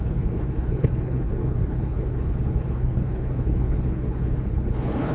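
Car driving, heard from inside the cabin: a steady low engine hum with tyre and road noise, which grows louder about four and a half seconds in.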